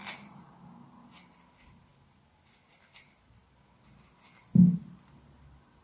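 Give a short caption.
Small carving gouge taking short crisp cuts and scrapes into the wood of a bark-covered branch.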